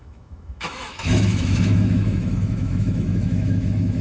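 The 1986 GMC Caballero's swapped-in 5.8-liter V8 starting: the starter cranks briefly about a second in, then the engine catches and settles into a steady idle.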